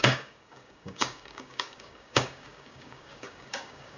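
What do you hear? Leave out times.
Plastic clicks and snaps from a Kirby Avalir vacuum's scuff plate and housing as the plate is pushed and clipped into place: about seven sharp, separate clicks.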